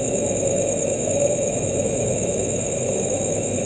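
Steady background noise with a constant high-pitched whine and no distinct events.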